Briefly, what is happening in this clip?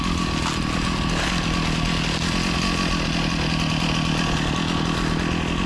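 Chainsaw engine running steadily.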